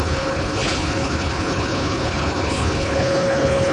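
Pressure washer running steadily: an even mechanical drone with a constant whine, a little louder from about three seconds in.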